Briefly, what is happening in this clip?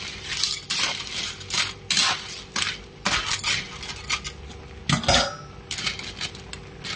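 Metal spatula stirring sea snails in their shells in a metal wok.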